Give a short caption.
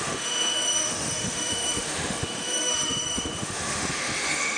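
Cessna Citation 560 XLS's Pratt & Whitney PW545A turbofan starting up. A steady high whine sounds first.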